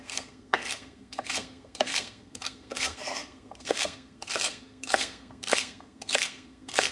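Chef's knife slicing through a bundle of celery stalks on a wooden cutting board: a crisp crunch and knock on the board with each cut, repeated steadily about every two-thirds of a second.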